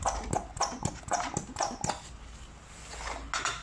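Hand-held vacuum brake bleeder pump being worked, a quick even clicking of pump strokes about four a second for roughly two seconds, then two more strokes near the end. The strokes pull vacuum to draw brake fluid and air out through the caliper bleed nipples.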